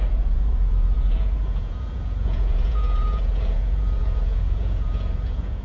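Heavy construction equipment's back-up alarm beeping at a single pitch about once a second, over the low rumble of diesel machinery.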